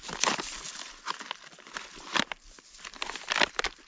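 Plastic MRE pouch crinkling and rustling as it is handled and torn open, in a run of irregular crackles.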